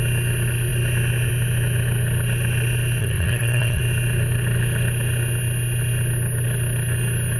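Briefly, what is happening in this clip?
Metal lathe running steadily with an even low hum, its spindle turning the workpiece.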